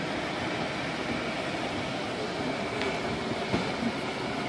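Steady rushing noise inside a vehicle's cabin in a heavy rainstorm: rain on the windscreen and body mixed with the vehicle running, with a couple of light clicks about three seconds in.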